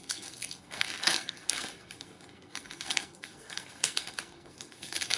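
Gift packaging crinkling and rustling in irregular short bursts as a present is unwrapped.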